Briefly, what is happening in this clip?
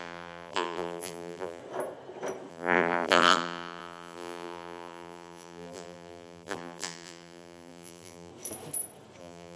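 Scattered metallic clinks and knocks of a wrench on bolts and a steel lock bracket as a transport lock is unbolted from a combine grain header.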